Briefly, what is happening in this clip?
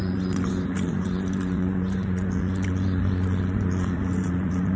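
A steady low mechanical hum of several even tones that holds without change, with faint chewing and a few small clicks.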